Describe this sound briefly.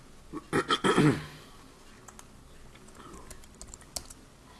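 Scattered clicks of a computer keyboard and mouse as values are typed in and the scroll wheel is turned.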